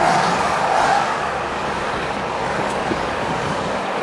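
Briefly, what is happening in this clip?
Car driving on a paved street, heard from inside the cabin.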